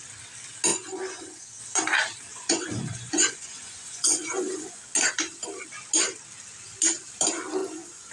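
Steel ladle stirring chicken curry in a black iron kadai: about a dozen irregular metal scrapes and knocks against the pan, roughly one a second. The gravy bubbles and sizzles faintly underneath.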